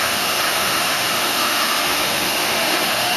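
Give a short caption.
Steady machinery noise of a pail-filling line, the net-weight filler and conveyors running.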